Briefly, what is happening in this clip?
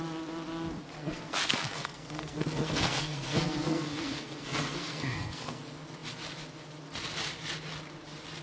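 A mass of disturbed wasps buzzing steadily around their nest, with the crackle and rustle of the papery nest envelope and combs being torn out by hand.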